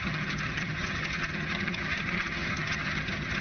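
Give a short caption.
Kawasaki Ninja motorcycle engine running at a steady cruising speed under a loud hiss of rain hitting hard against the camera.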